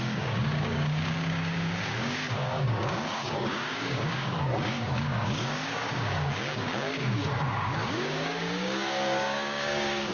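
Mega mud truck's engine revving hard under full throttle work, its pitch swooping up and down about once a second. Near the end comes one longer rev that climbs and falls back.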